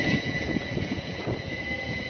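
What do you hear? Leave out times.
Southern Class 377 Electrostar electric train running in along the platform: wheels rumbling and knocking over the rails.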